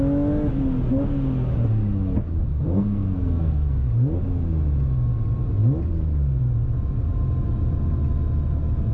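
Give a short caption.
Inside the cabin of a BMW Compact M3 rally car at stage pace: its straight-six engine climbs in pitch and drops back over and over as it accelerates and changes gear, with several sharp, quick rises in revs.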